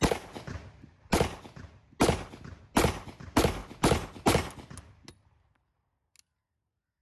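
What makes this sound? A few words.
pistol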